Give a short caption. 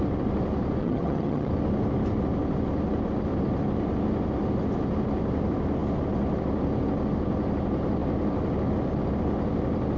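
Caterpillar C9 ACERT diesel engine of a 2004 Neoplan AN459 articulated transit bus, heard inside the cabin from the back seats, running steadily.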